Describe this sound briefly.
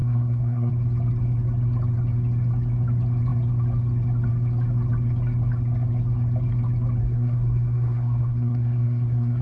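Aquarium filter running, heard underwater from inside the tank: a loud, steady low hum with a faint wash of moving water over it.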